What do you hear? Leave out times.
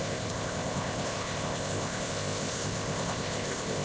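A tractor-drawn pumpkin harvester runs with a steady high whine that slowly fades.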